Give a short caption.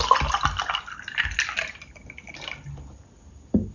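Ice water sipped from a glass: water and ice moving in the glass.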